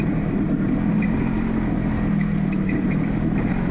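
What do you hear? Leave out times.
Polaris RZR side-by-side engine running under way on a rough trail, recorded from on board.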